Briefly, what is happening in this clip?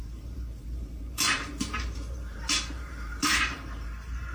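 A cat gives two falling meows.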